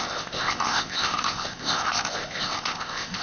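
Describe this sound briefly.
Sandpaper scrubbing around the outer end of a copper pipe, a run of irregular scratchy strokes as it is twisted back and forth, cleaning the copper to a shine for a snug fit in a fitting.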